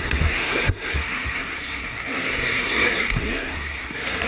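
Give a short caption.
Dirt bike engine revving up and falling off again and again as it is ridden over an indoor dirt track, with wind rush on a helmet-mounted microphone and an occasional sharp knock from the bumps.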